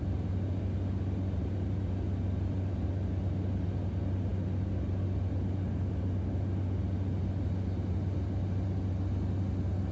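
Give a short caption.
Cabin noise of a Cessna 208 Grand Caravan in descent: its single Pratt & Whitney PT6A turboprop and propeller give a loud, steady low drone under a constant rush of engine and air noise.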